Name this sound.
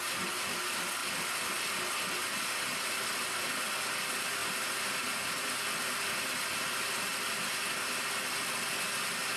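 blender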